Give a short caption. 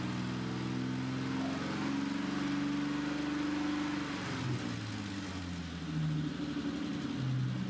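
BMW E30 325i's 2.5-litre straight-six, running with the throttle cable disconnected, revved by hand at the throttle body. The revs rise and fall several times. It revs up freely, which the owner takes to mean the throttle pedal or mechanism is stiff.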